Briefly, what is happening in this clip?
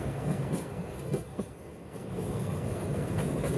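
Sóller railway train running on narrow-gauge track.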